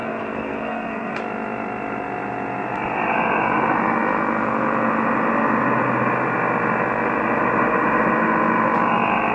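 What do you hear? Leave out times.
Yaesu FT-1000MP Mark-V HF receiver in USB on 21.076 MHz, playing interference (QRM): many steady tones stacked over hiss.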